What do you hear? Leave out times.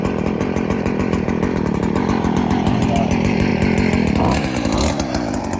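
Gas-powered pole saw running while cutting limbs high in a dead tree, its engine revving up and down repeatedly.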